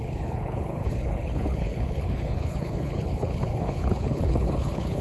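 Loud, steady rumble of wind and road noise picked up from a moving vehicle.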